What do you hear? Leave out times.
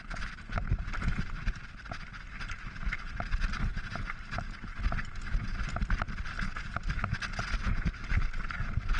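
Mountain bike rattling down a rough, stony dirt trail: tyres rumbling and crunching over loose rocks, with frequent sharp clatters from the bike and stones.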